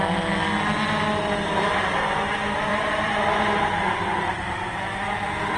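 Hexacopter's six NTM 2826 1000kv brushless motors spinning 9x4.7 Gemfan propellers in a whirring hover. The pitch of the whine wavers up and down as the motor speeds keep changing.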